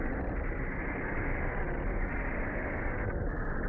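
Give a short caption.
Loud, heavily distorted effects audio: a logo soundtrack processed into a steady, harsh, muffled noise with no clear tune or voice.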